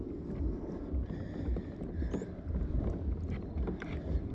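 Wind buffeting the microphone over water sloshing against a plastic kayak hull, with a few light knocks and clicks.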